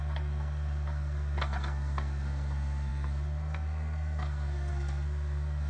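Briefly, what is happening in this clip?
Bobcat 430 mini excavator's diesel engine running steadily while the boom and bucket work a gravel pile.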